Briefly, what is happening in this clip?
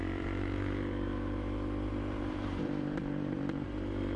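Suzuki DR-Z400SM's single-cylinder four-stroke engine running under way.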